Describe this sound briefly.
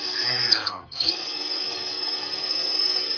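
Repeat Robotics brushless motor, driven by its speed controller, giving a high electric whine: three quick throttle blips.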